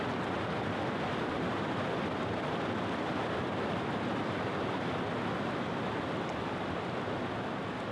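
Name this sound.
stream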